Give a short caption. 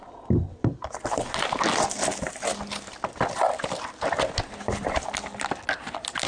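Foil trading-card pack wrappers tearing and crinkling, with cards rustling as they are handled.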